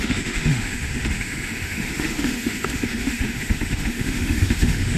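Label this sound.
mountain bike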